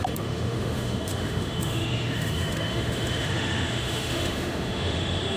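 Steady low rumble of city traffic, with one sharp click about half a second in.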